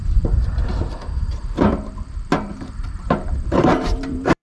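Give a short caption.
Aluminium face frame of an RV water heater knocking and clattering as it is handled and pressed into place against the heater and trailer siding: a string of sharp knocks, some with a short metallic ring.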